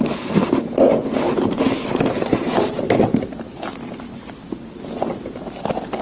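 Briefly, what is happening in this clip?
Packaging being unwrapped by hand: a thin wrapper crinkling and rustling in bursts, with a few sharp clicks and knocks in between.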